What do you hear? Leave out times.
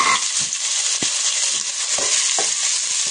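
Chopped red onion sizzling steadily in hot oil in an aluminium pot, stirred with a wooden spoon that scrapes and taps against the pot.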